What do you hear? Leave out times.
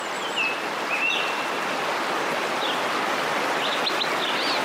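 Steady rushing of flowing water with small birds chirping over it throughout.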